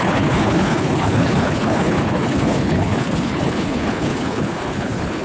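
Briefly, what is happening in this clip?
Storm surf on the Black Sea: waves breaking and churning into foam in a loud, continuous wash that swells and eases slowly, with wind buffeting the microphone.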